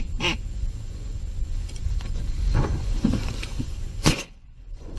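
Two shotguns fired at the same instant, heard as one sharp blast about four seconds in, followed by a brief dropout to near silence.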